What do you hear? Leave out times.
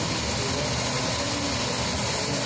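A steady, even hiss throughout.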